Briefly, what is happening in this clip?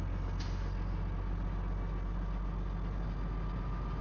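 Peterbilt 389 tanker truck's diesel engine running steadily with a low hum as the truck gets under way.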